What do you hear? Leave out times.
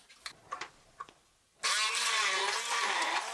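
Knife cutting tomatoes on a wooden cutting board, a string of sharp taps.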